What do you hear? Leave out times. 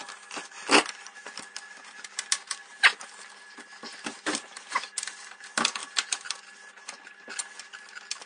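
Scattered light clicks and knocks of metal parts being handled and fitted on a lawn tractor's steering linkage, irregular, with a few sharper knocks.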